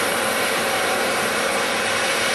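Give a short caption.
Oxy-acetylene torch hissing steadily as it heats a wrought-iron collar band.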